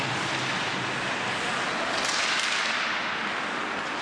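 Steady background noise of a hockey game in a rink, with a few faint knocks.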